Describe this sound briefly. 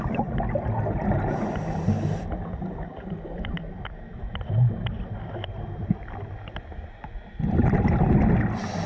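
A scuba diver's breathing recorded underwater.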